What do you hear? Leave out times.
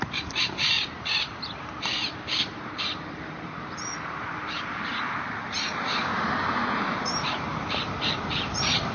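Monk parakeet calling.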